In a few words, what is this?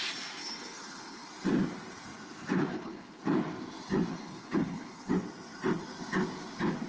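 steam locomotive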